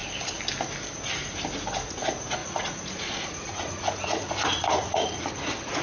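Putty spatula scraping and tapping in a small can of polyester putty as putty is scooped out: light, irregular clicks and scrapes, busier about four to five seconds in.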